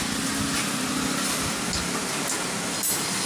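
A few light metallic clicks and taps as the fuel tank and its bracket are worked loose from a diesel generator engine, over a steady low hum.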